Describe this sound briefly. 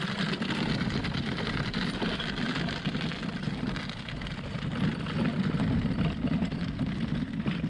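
Wind buffeting the microphone as a low rumble.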